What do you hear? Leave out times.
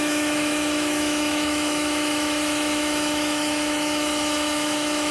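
Hydraulic power unit of a rag baling press humming steadily.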